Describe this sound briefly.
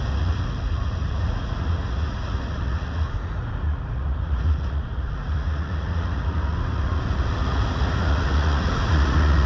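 Kawasaki Zephyr motorcycle engine running while riding, its pitch rising and falling with throttle and gear changes, under heavy wind rumble on the microphone.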